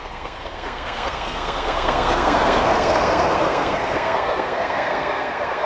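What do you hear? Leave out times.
LNER A3 Pacific 60103 Flying Scotsman, a 4-6-2 steam locomotive, approaching at speed with its train.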